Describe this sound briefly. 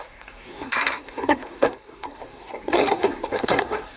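Plastic and metal parts of a hand-push token seed planter clicking, knocking and rattling at irregular moments as they are handled and fitted together.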